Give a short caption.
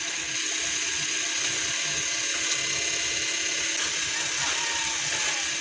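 Coconut-cream sauce of a pork lung and heart stew bubbling and crackling at a steady simmer in a nonstick wok while a wooden spatula stirs it, with a few sharp clicks of the spatula against the pan.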